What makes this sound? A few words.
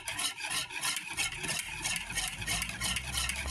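whisk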